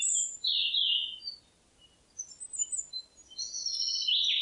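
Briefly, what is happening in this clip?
A songbird singing in clear, high phrases.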